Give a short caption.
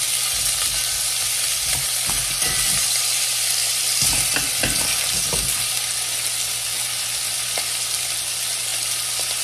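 Carrot and potato chunks sizzling steadily in hot oil as they are pan-fried in a pot.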